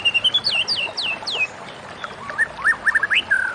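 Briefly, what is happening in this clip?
White-rumped shama singing: loud phrases of fast, repeated whistled notes, trills and short rising and falling glides, coming in bursts with brief pauses between them.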